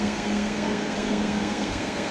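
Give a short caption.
Wheel loader's diesel engine running steadily with an even hum as it pushes snow with a front V-plow.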